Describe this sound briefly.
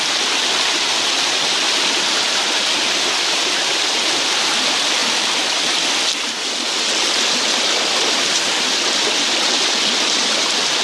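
Shallow river current rushing and churning over rocks.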